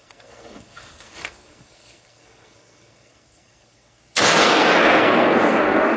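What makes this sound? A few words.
gunshot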